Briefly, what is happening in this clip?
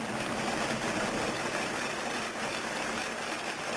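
Radio-controlled 1/6 scale Marder III Ausf M tank driving on paving: its drive motors and gearboxes run while the link tracks clatter over the slabs.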